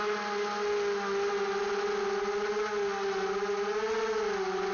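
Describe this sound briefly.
EMAX NightHawk 250 quadcopter's brushless motors and propellers whining at a nearly steady pitch while GPS return-to-home flies the quad.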